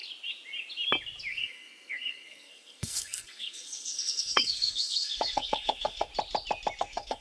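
Birds chirping, with three light knocks as miniature clay bricks are set down in sand. From about five seconds in, a fast, even rattle of about seven strokes a second starts and keeps going.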